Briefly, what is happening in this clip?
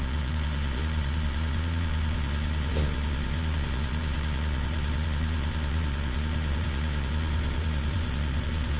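Link-Belt 145X3E hydraulic excavator's diesel engine running steadily.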